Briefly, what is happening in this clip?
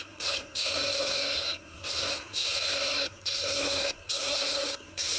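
Hand-held turning tool cutting a spinning ebony blank on a wood lathe.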